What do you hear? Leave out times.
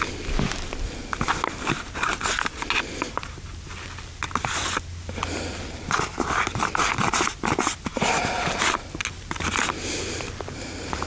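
Foil tuna pouch crinkling as a metal fork scrapes tuna out of it into a cook pot: a run of irregular clicks, scrapes and rustles.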